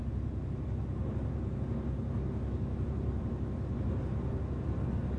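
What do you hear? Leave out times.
Inside an express coach at highway speed: a steady low drone of engine and tyres on the road.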